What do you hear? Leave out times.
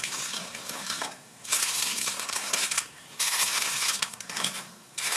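Aluminium foil crinkling as it is folded and pressed tightly around the rim of a pudding ramekin to cap it, in crackly bursts with a few brief pauses.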